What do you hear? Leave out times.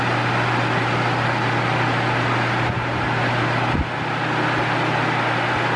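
Mondial 40 cm 140 W pedestal fan running at top speed: a steady rush of air over a low motor hum.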